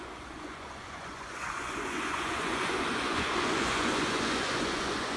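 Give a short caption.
Small waves breaking and washing up a sandy beach.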